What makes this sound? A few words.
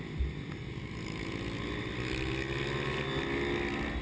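motorcycle engine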